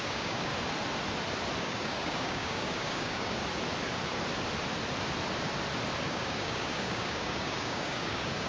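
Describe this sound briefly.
A steady, even hiss with no other sound in it.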